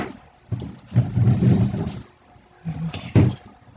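A person's wordless vocal sounds: a sharp burst of breath at the start, then a low drawn-out vocal sound about a second in, and short voiced sounds again about three seconds in.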